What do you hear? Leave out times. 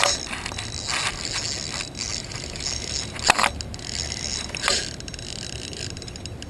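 Close handling of a spinning reel and its fishing line: a rustling scrape with several sharp clicks.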